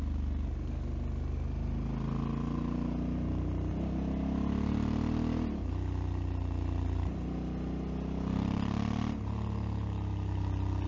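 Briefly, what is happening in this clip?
Honda Africa Twin CRF1100L's 1084 cc parallel-twin engine through its stock exhaust under way, pulling up through the revs and dropping back at each gear change, several times over.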